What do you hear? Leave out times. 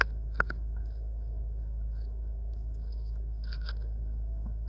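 Steady low rumble of a car driving, heard from inside the cabin.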